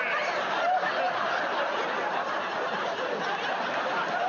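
Studio audience laughing, many voices at once, holding steady through the pause.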